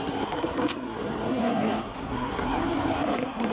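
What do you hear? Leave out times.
KTM 250SX two-stroke dirt bike engine being ridden hard, its pitch rising and falling again and again as the throttle is opened and closed.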